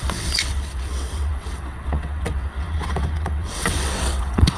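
Handling noise from vernier calipers and the camera while measuring on a vehicle floor pan: a sharp click about half a second in, then a few fainter clicks and taps, and a soft low thump near the end.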